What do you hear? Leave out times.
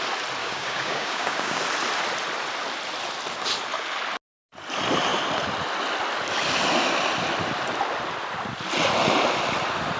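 Small waves washing onto a shore, a steady rush of water with gentle surges.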